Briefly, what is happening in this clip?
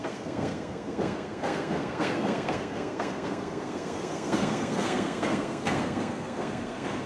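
New York City Subway R62A train.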